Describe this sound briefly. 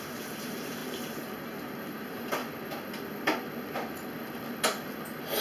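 Steady rushing background noise, even throughout.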